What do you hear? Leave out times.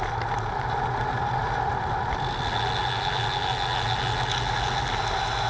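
Riding noise from a bicycle rolling along an asphalt street: a steady rush of wind on the handlebar-mounted camera's microphone with tyre hum underneath, continuous with only small shifts in level.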